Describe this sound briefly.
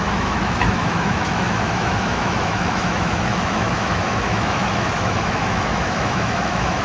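NJ Transit MultiLevel double-decker commuter train standing at the platform with a steady low hum and rumble.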